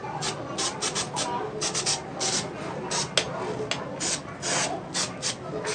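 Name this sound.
spray paint can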